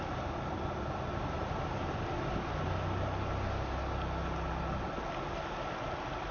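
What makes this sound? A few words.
sea wind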